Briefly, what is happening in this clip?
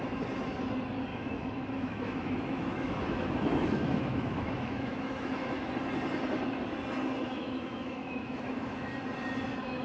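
Double-stack intermodal freight cars rolling past on steel wheels.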